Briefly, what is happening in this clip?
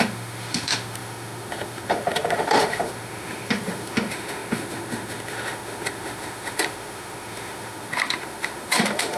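Scattered light clicks and taps of a hand screwdriver working the screws of a circuit board mounted in a metal inverter housing.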